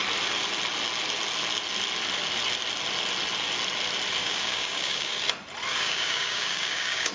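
Corded electric impact wrench running in reverse, hammering on the top nut of a pickup's front shock absorber to break it loose. It makes a steady high whine under the hammering rattle in one long run of about six seconds, stops briefly, then runs again for a short second burst.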